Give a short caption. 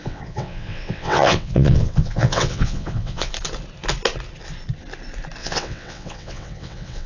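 Gloved hands handling a small cardboard trading-card box and the card inside: irregular rustling, scraping and crinkling.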